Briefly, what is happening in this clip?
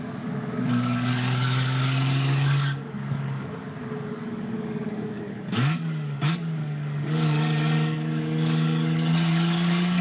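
Datsun 280Z's straight-piped straight-six, heard from inside the cabin, pulling hard through the gears.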